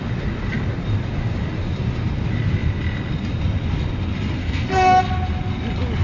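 Container freight wagons rolling past with a steady low rumble and wheel clatter. About four and a half seconds in, a locomotive horn sounds one short, loud blast.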